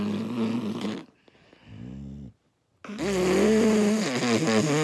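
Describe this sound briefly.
Drawn-out, buzzy fart noises blown with the lips (raspberries), several in a row, the last one the longest and loudest.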